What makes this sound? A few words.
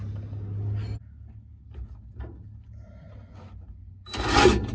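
power tool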